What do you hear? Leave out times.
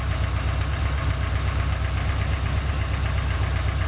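A C4 Corvette's V8 engine idling steadily while its freshly filled cooling system is bled of air at the bleed valve.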